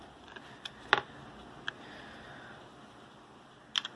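A few light, sharp clicks and taps from handling a Rockit 99 CPU delid tool, the sharpest about a second in and another near the end, over faint hiss.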